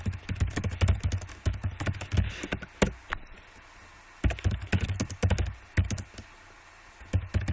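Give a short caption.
Typing on a computer keyboard: four runs of rapid keystrokes separated by brief pauses.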